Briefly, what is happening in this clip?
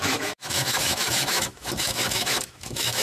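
Hand pruning saw cutting through a green bamboo pole with quick back-and-forth strokes.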